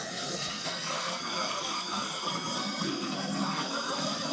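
Blowtorch flame burning with a steady hiss as it heats a radiator core.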